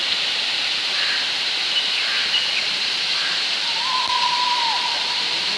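Steady rush of running water, small falls spilling into a rocky pool, with a single sharp click about four seconds in.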